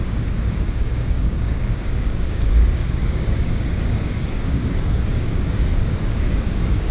旭海漁港, Mudan Township - In the fishing port
In the fishing port, Sound of the waves